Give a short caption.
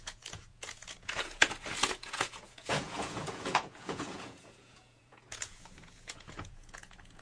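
Clear plastic shrink-wrap being torn and crumpled off trading card boxes.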